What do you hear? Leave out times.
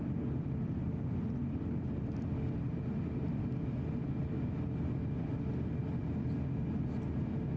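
Steady in-flight cabin noise inside an Airbus A350-900 airliner: the even, deep roar of its Rolls-Royce Trent XWB turbofan engines and airflow, with a faint steady whine above it.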